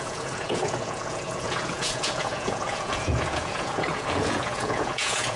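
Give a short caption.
Seasoning containers clicking and a plastic grocery bag rustling in several short bursts, over the steady sound of a pot of corn boiling on the stove.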